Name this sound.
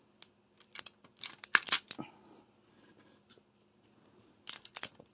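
diamond painting drills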